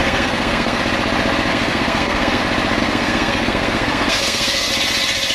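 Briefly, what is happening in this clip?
Homemade engine-driven circular saw running steadily as its blade rips a coconut-wood log lengthwise into block stock.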